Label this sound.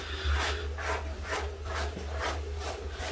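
brush on fur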